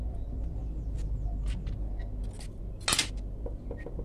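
Knife and hands working on a hedgehog fish (porcupinefish) on a board: faint cutting and handling with scattered small clicks, one sharper click about three seconds in, over a low steady hum.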